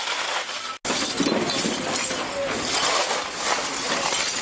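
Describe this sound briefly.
Heaps of spilled glass beer bottles clinking and scraping together as they are shovelled and gathered off the road surface, a continuous glassy rattle broken by a few brief gaps.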